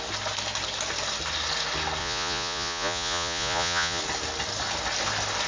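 Eggs frying in hot oil in a cast-iron skillet, with a steady sizzle and a few light clicks.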